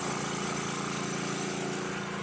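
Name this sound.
machinery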